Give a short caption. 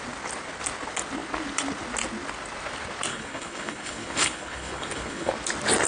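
Close-up wet chewing and lip-smacking of a person eating rice and curry by hand, with scattered sharp mouth clicks.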